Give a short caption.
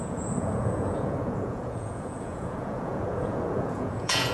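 Steady low outdoor rumble.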